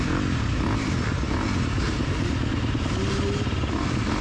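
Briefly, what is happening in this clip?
Motocross bike engine heard close up from on board while being ridden, its pitch rising and falling again and again as the throttle is worked.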